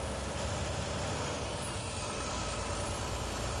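Volvo truck with a D13 diesel engine driving along the road, its engine and tyre noise running at a steady level.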